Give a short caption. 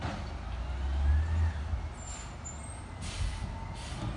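Labrie side-loading garbage truck's diesel engine running.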